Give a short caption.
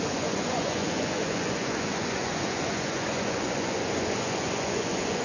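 Steady rushing of a waterfall pouring over rocks into a pool, loud enough to drown out a voice.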